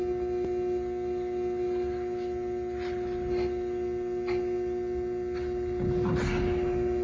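Steady electrical hum of several held tones, with faint clicks and rustles and one short scuffing swish about six seconds in, typical of a shoe sliding on a hard floor during a turn.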